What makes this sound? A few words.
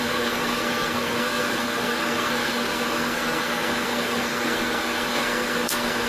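room hum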